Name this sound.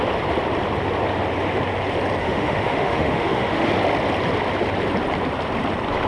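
river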